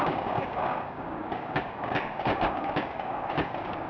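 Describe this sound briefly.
Paintball markers firing across the field: a dozen or so sharp pops at irregular spacing, over a steady background hiss.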